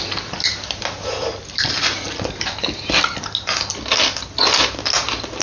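Close-miked chewing and biting of Greek salad: fresh vegetables crunching in the mouth in short, irregular crunches, with forks now and then clicking against the plate.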